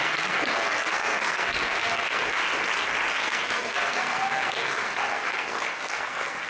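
Audience applause, a dense patter of clapping that gradually fades toward the end.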